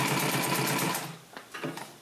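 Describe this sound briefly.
Juki LU-562 walking-foot industrial sewing machine stitching steadily through denim at a long stitch length (8 stitches per inch).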